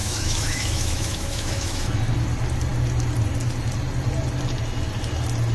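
Butter sizzling in a hot nonstick frying pan, then two eggs frying in it, over a steady low hum. The sizzle turns softer about two seconds in.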